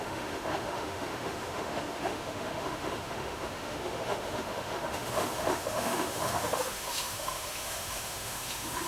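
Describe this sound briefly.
Water boiling violently and hissing off as steam inside a steel cannon tube, as about 40 pounds of 1,000-degree outer tube shrinks onto the water-cooled inner tube.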